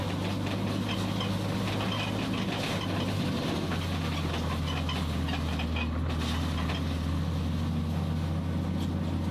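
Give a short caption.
Toyota Starlet Glanza race car's engine heard from inside the stripped cabin, pulling at fairly steady revs on track.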